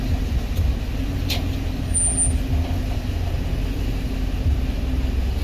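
Vehicle engine running with a steady low rumble and faint hum, heard from inside a car; one brief click about a second in.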